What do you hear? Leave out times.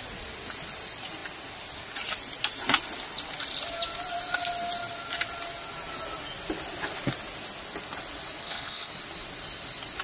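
A steady, high-pitched chorus of insects chirring.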